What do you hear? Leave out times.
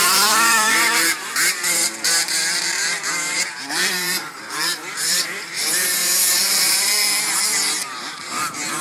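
Small two-stroke engine of a 1/5-scale gas RC buggy revving up and down as it is driven around a dirt track, its pitch rising and falling constantly with the throttle.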